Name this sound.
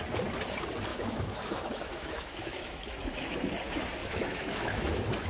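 sea waves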